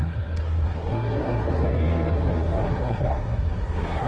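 Steady low wind rumble on the camera microphone, with people talking faintly underneath about halfway through.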